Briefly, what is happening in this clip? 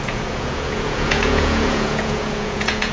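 Scattered light clicks and rattles of a floor pump's metal and plastic parts being handled, its hose head and fittings knocking in the hands.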